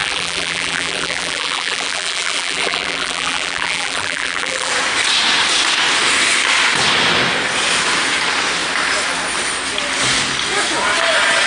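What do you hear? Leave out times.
Ice hockey game heard from the stands: a steady hiss of skates on the ice under the background chatter of spectators, with scattered sharp knocks of sticks and puck.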